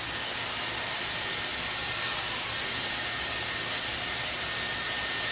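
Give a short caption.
Corded hot-air brush (a round-brush hair dryer) running steadily: an even rush of blown air with a faint high motor whine.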